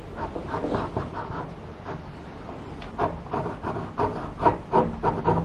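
Graphite pencil scratching on drawing paper in a run of short, quick strokes as outlines are sketched in. The strokes come faster and a little louder in the last couple of seconds.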